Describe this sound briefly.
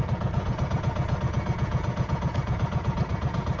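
Engine of a motorized outrigger boat running steadily under way, a fast, even, low pulsing drone that does not change.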